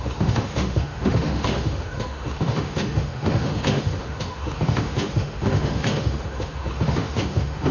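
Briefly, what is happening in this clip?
Automatic rotary cartoning machine running.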